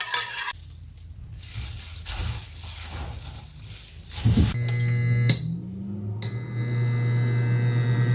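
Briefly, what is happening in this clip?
Metal spoon clinking and scraping in a pot while a sauce is stirred.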